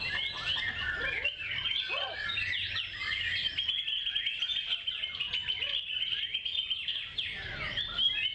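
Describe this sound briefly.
White-rumped shamas singing, several overlapping in a dense, unbroken stream of varied high whistles and rapid repeated notes.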